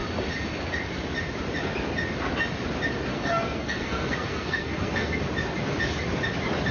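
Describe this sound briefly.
Long mixed freight train of autoracks, covered hoppers, tank cars and boxcars rolling steadily past, with continuous wheel and rail noise.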